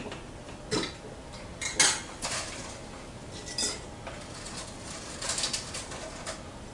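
Glass mason jar and its metal lid handled on a table: a sharp clink as the jar is set down, two more sharp clicks soon after, then fainter taps and rustles as dried tomato slices are picked off a plastic food dehydrator tray and dropped into the jar.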